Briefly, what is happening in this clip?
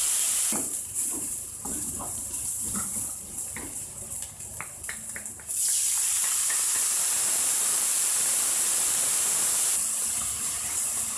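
Chopped onions and whole spices sizzling hard in hot oil in a non-stick frying pan, with a wooden spatula scraping and knocking against the pan as they are stirred. The loud sizzle cuts in and out a few times.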